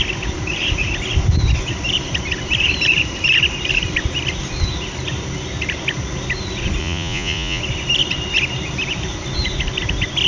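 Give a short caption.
Many short bird chirps and calls over a steady, high insect drone.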